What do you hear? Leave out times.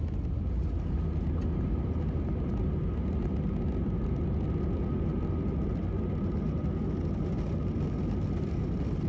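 Airbus A320 cabin noise on the landing roll: a loud, steady rumble of the engines and the wheels on the runway as the airliner slows with its ground spoilers raised.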